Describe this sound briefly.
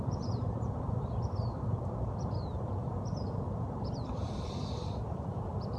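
A small bird chirping repeatedly.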